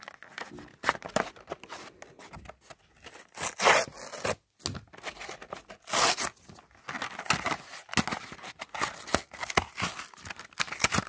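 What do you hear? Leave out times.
Cardboard and plastic blister packaging of a die-cast toy car being torn open by hand.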